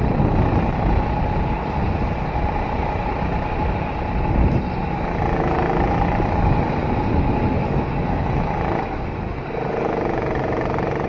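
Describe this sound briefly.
Go-kart running at racing speed, heard on board: the motor's tone rises and falls through the corners over a steady rush of wind and track noise.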